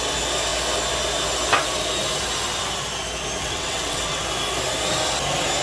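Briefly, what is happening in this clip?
Electric hand mixer running steadily, its beaters churning through thick peanut butter waffle batter in a bowl, with a faint high motor whine. There are a few sharp knocks.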